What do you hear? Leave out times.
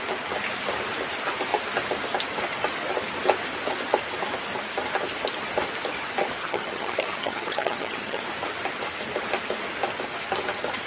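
A cow being milked by hand, the milk squirting in thin jets into a plastic bucket of frothy milk, heard as a continuous hissing patter.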